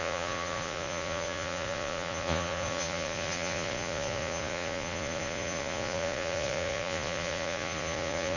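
A steady machine whir with a constant humming tone, and a single faint click about two and a half seconds in.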